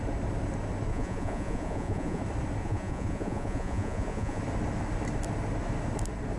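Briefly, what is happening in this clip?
Four-wheel drive travelling along a sand beach, heard from inside the cabin: steady engine and tyre noise.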